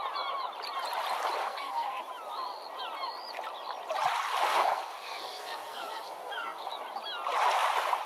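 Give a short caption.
A dense chorus of many birds calling at once, like a flock.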